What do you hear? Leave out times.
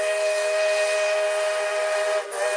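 Narrow-gauge steam locomotive whistle sounding two long blasts, each a chord of several tones.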